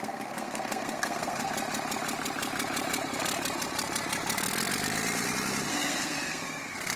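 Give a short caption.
Cummins ISB 260 hp turbodiesel engine running on a stand, idling steadily and revved up and back down about half a dozen times, its pitch rising and falling with each rev.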